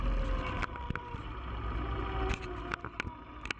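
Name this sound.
ATV engine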